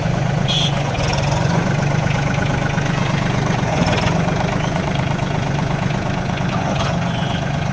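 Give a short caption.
Swaraj Target 630 mini tractor's 29 hp Yanmar diesel engine idling steadily.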